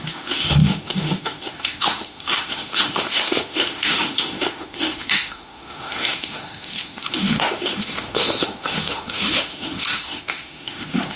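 Close-miked mouth sounds of a person eating rice and fish curry by hand: chewing, crunching and wet smacks, in a dense run of sharp clicks. A low thump comes about half a second in, and the loudest smacks come near the end.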